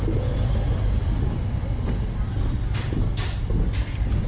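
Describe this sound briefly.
Low, steady rumble of a handheld camera carried on a walk along a wooden boardwalk, with a few sharp knocks and clicks.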